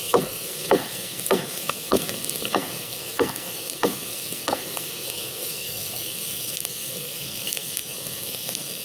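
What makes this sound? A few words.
frying sausage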